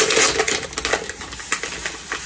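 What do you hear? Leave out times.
A plastic pouch of crumb crust mix crinkling as it is handled and emptied into a mixing bowl, with dry crumbs rustling into the bowl. Brief crackles and clicks are scattered throughout.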